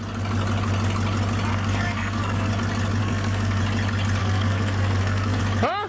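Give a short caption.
Old Oldsmobile sedan's engine idling steadily.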